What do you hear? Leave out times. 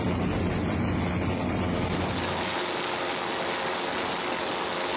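Steady aircraft engine noise heard from on board.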